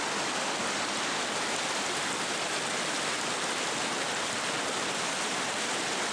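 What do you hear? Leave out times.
Whitewater of a raging mountain river rushing steadily.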